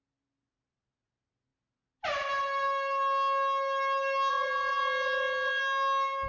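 Silence for about two seconds, then a single loud, steady horn note held for about four and a half seconds, dipping slightly in pitch as it starts and then holding one pitch until it cuts off.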